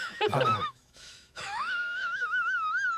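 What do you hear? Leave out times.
A person's high-pitched, squeaky wheezing sounds.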